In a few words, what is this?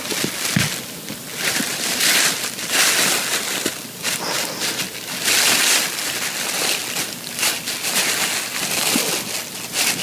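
plastic bag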